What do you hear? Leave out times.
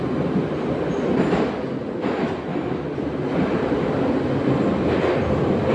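Metro train of the 'Boeing' type pulling away, heard from inside the car.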